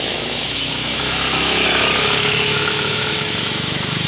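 A motor vehicle's engine running on the street, with a low pulsing hum that grows near the end.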